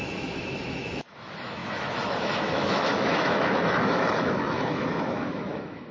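Steady aircraft noise with a thin high whine, cut off about a second in; then BAE Hawk 100/200 single-turbofan jets passing low overhead, their jet noise swelling to a peak midway and fading away.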